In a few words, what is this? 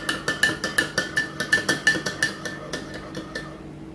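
spoon in mug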